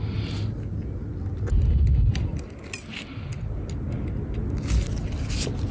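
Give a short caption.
Small sharp clicks and light scraping of a fine metal tool against a quartz watch movement.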